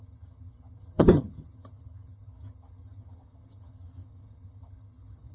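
Steady electrical mains hum, with one loud thump about a second in that dies away quickly, then faint scattered small ticks.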